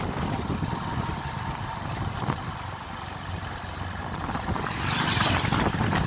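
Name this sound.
vehicle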